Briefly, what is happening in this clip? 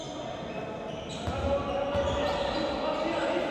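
Indoor handball game: the ball bouncing on the wooden court again and again while players and the bench call out, all echoing in a large sports hall.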